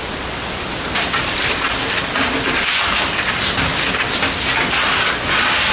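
Irregular crackling and rustling as a handful of dry tinder is crumpled and pushed into a wood-burning fireplace insert full of freshly lit kindling. It starts about a second in and stops about a second before the end.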